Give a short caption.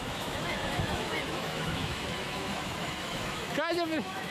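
Children's battery-powered ride-on toy jeeps driving, their small electric motors whining, under a steady background of indistinct children's and adults' voices.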